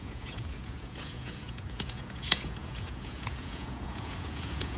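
Cardboard packaging of an Apple Watch SE being handled and opened: faint rustling and light taps, with one sharp click about two and a half seconds in, over a steady low hum.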